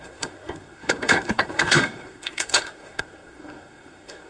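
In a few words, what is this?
screwdriver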